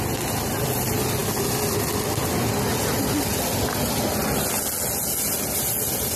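Handheld butane gas torch hissing steadily as its flame sears a squid skewer on a griddle.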